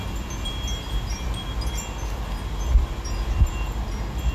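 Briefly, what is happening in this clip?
Chimes ringing in scattered, irregular high strikes over a steady low rumble.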